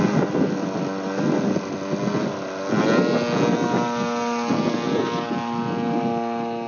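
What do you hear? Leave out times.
Radio-controlled aerobatic model airplane's engine and propeller running hard, the pitch rising and falling with the throttle as the plane hovers nose-up and manoeuvres.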